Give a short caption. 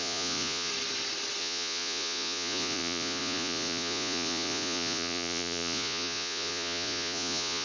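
Electric hand mixer running steadily, its beaters whisking cake batter in a glass bowl, with a steady motor hum.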